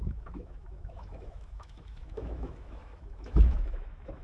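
Wind and water against a small fishing boat, a steady low rumble with small scattered clicks. A heavy thump about three and a half seconds in is the loudest sound.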